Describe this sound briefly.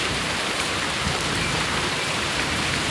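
Steady heavy rain falling, an even dense hiss of drops on the ground, leaves and paving.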